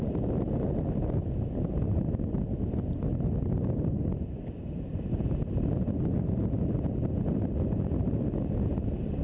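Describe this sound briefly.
Wind rushing over the camera microphone of a paraglider pilot in flight: a loud, low rumble that swells and eases with the airflow and drops off briefly a few times.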